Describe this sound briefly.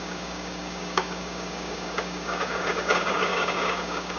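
Hobby knife blade scoring 1/16-inch balsa sheeting along a metal ruler: two stretches of light scraping, with a few sharp clicks in between.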